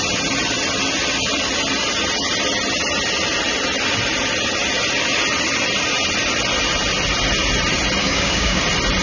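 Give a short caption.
Top-load washing machine filling, with a steady hiss of water spraying into the drum.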